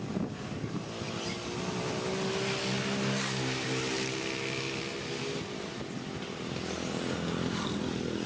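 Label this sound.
vehicle engine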